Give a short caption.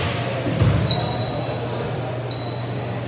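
Volleyball being struck hard in a gym, a sharp smack that rings in the hall.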